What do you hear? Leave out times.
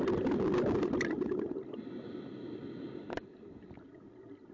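Scuba diver breathing through a regulator, heard close.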